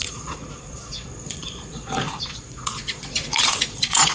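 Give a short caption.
Close-up eating sounds: chewing and crunching on instant noodles and a crispy fried topping, with small clicks of the utensils.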